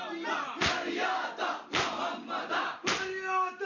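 A crowd of men doing matam, striking their chests together in a steady beat: three loud slaps a little over a second apart. Men's voices chant a mourning noha between the strikes.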